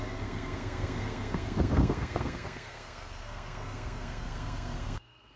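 SofieLite 24-volt aircraft air conditioner running inside a Beechcraft Baron cabin on ground power, pre-cooling the cabin: a steady rush of air over a low hum. A brief low rumble comes about two seconds in, and the sound cuts off abruptly near the end.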